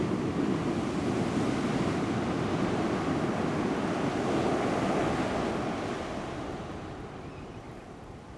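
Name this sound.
ocean waves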